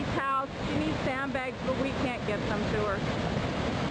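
Muddy flash-flood water rushing through a desert wash in a steady, loud torrent of white water. A person's voice is heard over it, briefly near the start and again in the middle.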